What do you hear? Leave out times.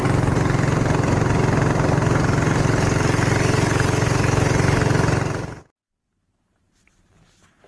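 A small boat's motor running steadily under way, with a broad steady hiss over its low hum.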